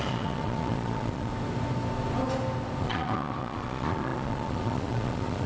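Steady loud industrial machinery noise in a precast concrete plant: a continuous rumble with a constant whine, and a few metallic knocks about two and a half seconds in.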